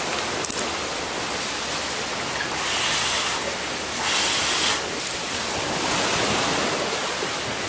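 Steady wash of ocean surf, with two louder rushes of hiss about three and four and a half seconds in.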